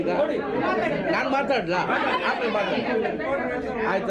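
Speech: people talking, with several voices overlapping, in a large room.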